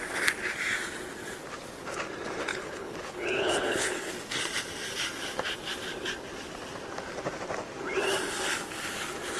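Bark being pried and worked loose from a standing conifer trunk with a hand tool: scattered small scrapes, cracks and ticks. There are a couple of brief higher squeaks, about three and a half seconds in and again near the end.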